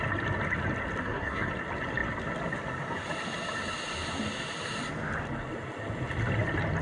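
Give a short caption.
Scuba breathing heard through an underwater camera housing.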